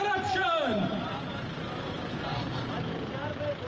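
A man chanting a protest slogan through a microphone and loudspeaker: a long held, steady-pitched shout that slides down in pitch and fades about a second in. Quieter background crowd noise follows until the end.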